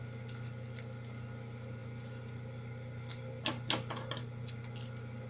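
Scissors snipping a sheet of clear plastic to round off a corner: two sharp snips about a quarter second apart a little past halfway, followed by a few lighter clicks, over a steady low hum.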